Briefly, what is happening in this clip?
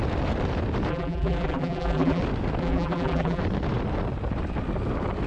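Motorcycle riding along at road speed.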